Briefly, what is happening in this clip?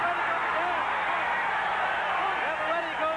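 Boxing arena crowd shouting and cheering, many voices overlapping into a continuous din. It comes through a narrow-band old broadcast recording with a low steady hum.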